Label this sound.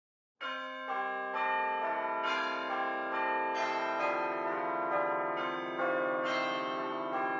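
church bell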